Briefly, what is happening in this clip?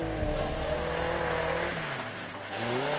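Suzuki Samurai four-cylinder engine revving up and down under load as the 4x4 spins its tyres through deep mud, with mud spraying.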